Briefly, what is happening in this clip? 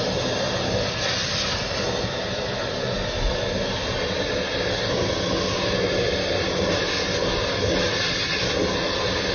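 Dryer vent cleaning machine running steadily: a motor with a strong rush of air as its rotary brush cable works in the duct, blowing lint out of the vent.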